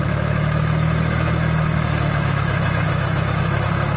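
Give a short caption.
Farmtrac 6050 4WD tractor's diesel engine running steadily under load while pulling a rotavator through a wet paddy field.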